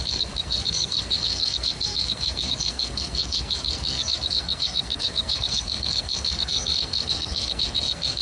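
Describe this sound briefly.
A steady, rapidly pulsing high-pitched trill from a chorus of calling frogs and insects.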